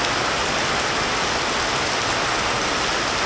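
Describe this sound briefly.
Heavy rain falling steadily, an even hiss of downpour.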